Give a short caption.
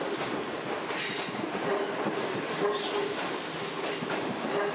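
Passenger coaches of a non-stop train rolling past at speed, their wheels rumbling and clattering over the rail joints and points, with high-pitched wheel squeal coming and going.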